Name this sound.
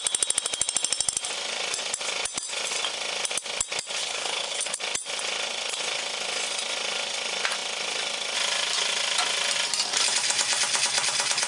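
power hammer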